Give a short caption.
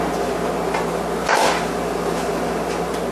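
A utensil clicking and knocking against a small plastic container while cream cheese and cheddar are mixed in it: several separate, irregularly spaced clicks.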